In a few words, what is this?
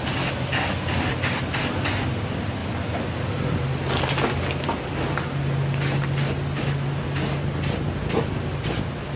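spray can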